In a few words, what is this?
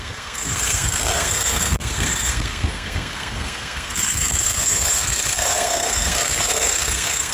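hammering machine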